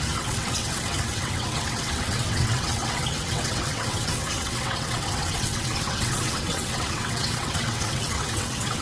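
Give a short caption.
Thin stream of water from a wall-mounted tap running steadily into a washbasin, a faint, even splashing as it swirls around the open drain.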